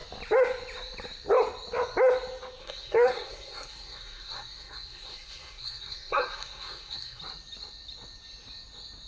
Sound effects > Animals
A random street dog barking at me.
barking, pet, growl, dog, outside, bark, animal